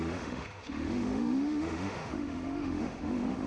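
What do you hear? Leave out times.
2022 GASGAS EC250 two-stroke dirt bike engine revving up and down under constant throttle work.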